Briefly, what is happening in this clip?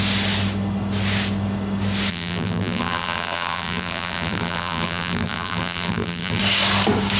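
Stiff-bristled hand brush sweeping clumps of dirt across a concrete floor into a plastic dustpan.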